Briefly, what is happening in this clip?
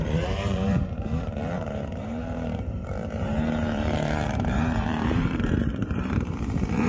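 Engine and propeller of a radio-controlled model airplane buzzing steadily, its pitch rising and falling as the plane loops and passes overhead.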